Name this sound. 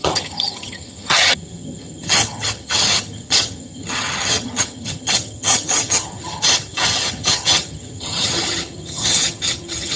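spray can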